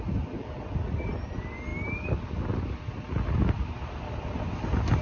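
Wind buffeting the microphone over the rumble of street traffic, with a few sharp clicks and a brief faint rising tone about two seconds in.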